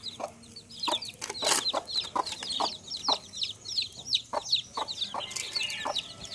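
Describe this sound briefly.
A hen clucking in short, repeated clucks while her chicks peep continually with many high chirps. A few dull thumps come in between.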